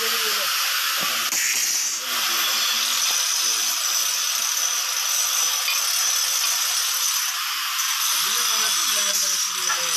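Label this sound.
metalworking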